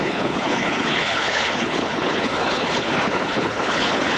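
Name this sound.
motocross bikes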